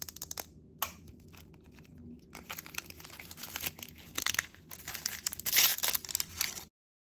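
Thin plastic wrapper film crinkling, crackling and tearing as the layers are peeled off an L.O.L. Surprise ball, loudest in a run of tearing about four to six seconds in. It cuts off suddenly about seven seconds in.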